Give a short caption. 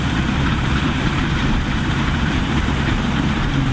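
Dronningborg D1200 combine harvester running under load while cutting and threshing barley: a steady engine note mixed with the even rumble of the harvesting machinery.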